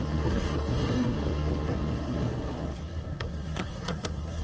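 A few sharp plastic clicks and taps in the second half as the power seat's wiring-harness connector is handled and pushed home under the seat, over a steady low hum.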